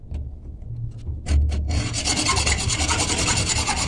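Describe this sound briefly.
Hand hacksaw cutting through a coconut's fibrous shell.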